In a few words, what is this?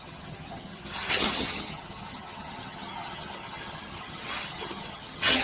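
gas hiss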